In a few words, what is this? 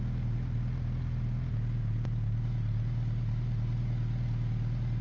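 motorcycle engine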